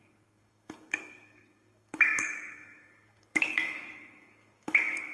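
A series of sharp pings, one about every second and a half, each with a short ringing tail.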